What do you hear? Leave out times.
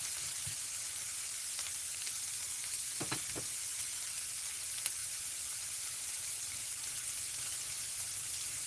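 Chopped onion frying in hot oil in a stainless steel pan, a steady sizzle, while a wooden spatula stirs it with frequent scraping clicks and knocks against the pan.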